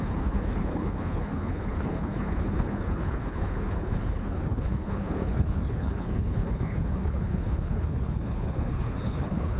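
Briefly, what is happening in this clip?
Steady low rumble of a Honda scooter being ridden through traffic, its engine and road noise mixed with wind on the microphone, with other traffic around it.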